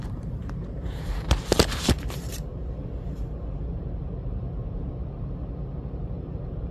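Phone being handled and set in place: rubbing and three sharp knocks close together about one and a half seconds in, then a steady low hum of room noise.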